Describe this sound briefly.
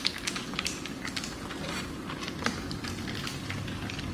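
Close-up chewing and crunching of a mouthful of burrito topped with crisp tortilla chips.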